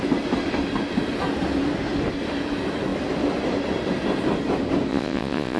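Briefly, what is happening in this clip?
Freight train of tank cars rolling past at close range: steel wheels rumbling and clacking over the rail joints.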